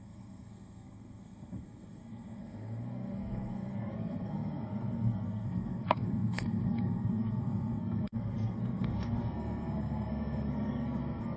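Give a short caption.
Car engine and road noise heard from inside the cabin.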